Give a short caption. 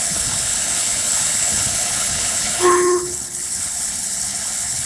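Black 5 steam locomotive giving off a steady loud hiss of steam.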